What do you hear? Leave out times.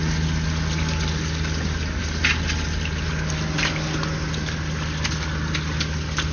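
A strong stream of water gushing from a PVC pipe outlet and splashing onto tiles and wet ground, pushed by a homemade electric pump.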